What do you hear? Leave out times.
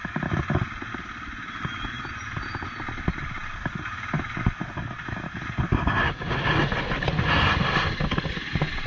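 ATV (quad bike) engine running while riding over a rough unpaved road, with low rumble and rattles and knocks from the bumps.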